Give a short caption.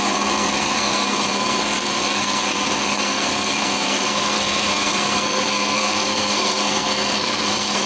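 Quincy QP5 reciprocating air compressor running steadily under load as it refills the tank.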